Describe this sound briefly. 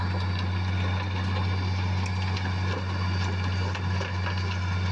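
Heavy diesel engine of a Wirtgen WR 240 soil recycler running steadily with a low drone.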